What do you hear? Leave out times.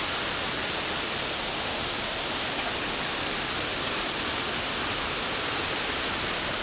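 Steady, even hiss with no distinct footsteps, voices or other events standing out.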